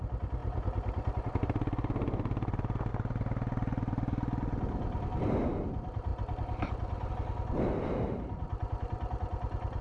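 Royal Enfield Himalayan's 411 cc single-cylinder engine running steadily at low revs, with an even thumping beat. Two short rushes of noise come about five and a half and eight seconds in.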